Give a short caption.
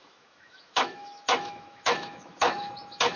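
Hammer blows on a steel part of a crawler sprayer.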